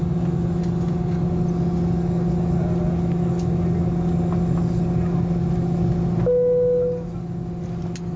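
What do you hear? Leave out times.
Steady hum and whine of the Boeing 717's rear-mounted Rolls-Royce BR715 turbofans, heard inside the cabin while taxiing.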